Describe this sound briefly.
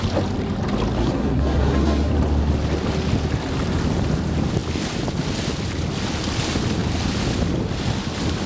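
Wind buffeting the microphone on a boat over open water, with water washing alongside.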